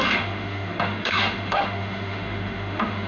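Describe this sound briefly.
Metal spoon stirring sugar into a boiling sweet and sour sauce in a nonstick frying pan, with about ten irregular scrapes and knocks against the pan. A steady low hum runs underneath.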